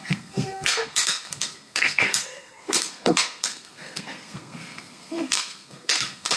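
Irregular sharp clacks and knocks of a toy sword fight, a dozen or so hits in quick clusters with gaps between them.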